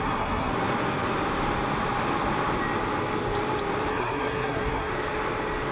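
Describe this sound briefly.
Small birds chirping and singing rapidly over a faint low rumble.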